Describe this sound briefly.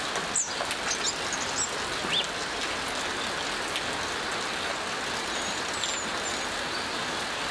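Orange-headed thrush singing: scattered high chirps.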